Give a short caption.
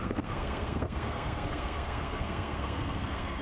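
Scooter engine running while the scooter is ridden.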